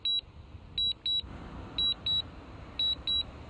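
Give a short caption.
DJI Mavic Air drone remote controller sounding its warning alarm.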